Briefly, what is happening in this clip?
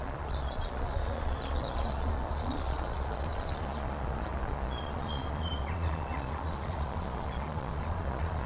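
Birds chirping and calling over a steady low outdoor rumble.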